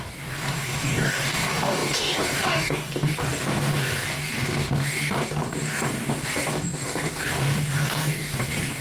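Small combat robots fighting: a steady low hum that comes and goes, likely from the dome spinner's weapon, with many clicks and knocks as the robots hit each other and the arena walls. Voices can be heard in the background.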